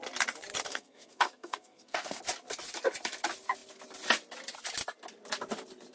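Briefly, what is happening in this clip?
Books and papers being handled and set down on a shelf.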